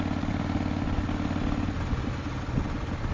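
2005 Harley-Davidson CVO Fat Boy's V-twin engine running while riding at road speed. The even rumble turns rougher and uneven about one and a half seconds in.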